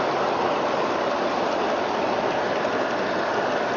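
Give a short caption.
Streamlined G scale model passenger cars rolling past close by on outdoor garden-railway track: a steady rolling noise of metal wheels on the rails.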